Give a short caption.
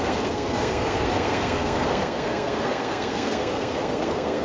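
Long intermodal freight train of container and trailer cars rolling past close by: the steady noise of steel wheels running on the rails, with a few brief faint wheel squeals now and then.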